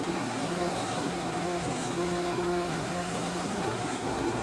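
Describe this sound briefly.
Running noise inside an MTR M-Train carriage moving through a tunnel: a steady rush and rumble of the train on the track, with a steady hum underneath.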